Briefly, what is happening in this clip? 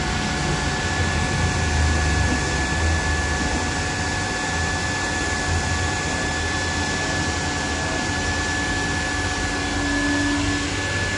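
Hot-air plastic welding gun running steadily with a constant whine, its hot air melting polypropylene welding rod into a tank seam.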